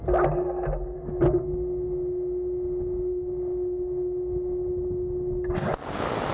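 Mk 45 5-inch naval gun mount humming steadily, with two sharp metallic clanks about a second apart early on as it cycles. About five and a half seconds in, a sudden loud blast of flattened, rushing noise as the gun fires.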